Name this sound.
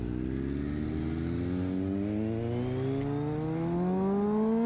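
vehicle engine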